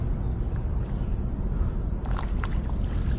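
Steady low rush of fast-flowing floodwater, with a few faint ticks or splashes about two seconds in.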